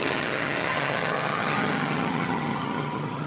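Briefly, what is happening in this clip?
A motor engine passing by, with a fast, even pulsing hum.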